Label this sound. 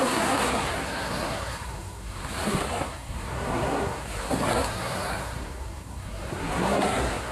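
ocean waves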